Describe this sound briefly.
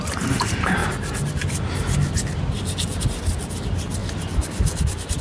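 Toothbrush bristles scrubbing a small aluminum relic cap in quick back-and-forth strokes, brushing off dirt loosened by an oxalic acid soak.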